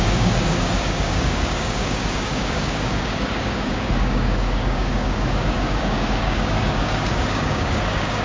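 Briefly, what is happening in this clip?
Steady rushing noise of riding an electric rental scooter: wind on the microphone and wheels rolling over pavement.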